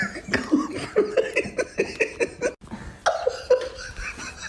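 A person laughing: a run of short, quick giggling bursts, then a few more. A sharp knock comes near the end.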